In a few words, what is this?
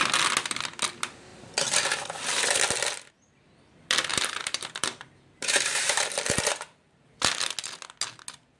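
clam shells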